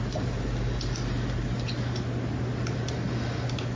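Scattered light clicks and ticks, about nine in all, from handling a pair of craft scissors and a paper sticker at a desk, over a steady low hum.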